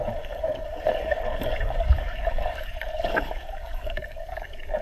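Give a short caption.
Muffled underwater sound from a GoPro in its waterproof housing moving through lake water: a steady drone with low rumbling, dotted with irregular small clicks and gurgles.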